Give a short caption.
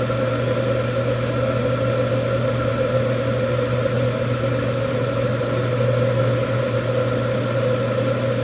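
Steady machine hum made of several held tones over a faint hiss, unchanging throughout.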